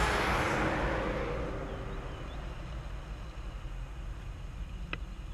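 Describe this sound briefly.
A vehicle passing by on the road.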